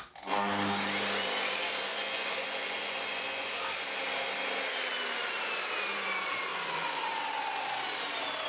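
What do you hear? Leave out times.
A couple of clicks.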